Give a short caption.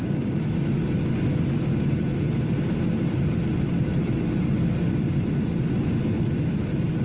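Cabin noise of a Boeing 737 airliner on final approach: a steady low rumble of engines and airflow with faint steady tones.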